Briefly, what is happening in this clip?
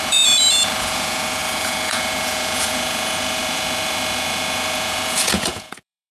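Blood glucose meter.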